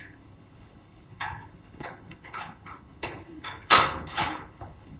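Clicks and light taps of LED backlight strips being pressed onto a TV's sheet-metal back panel and snapped into their plastic connectors by hand: a string of irregular short clicks, the loudest about four seconds in.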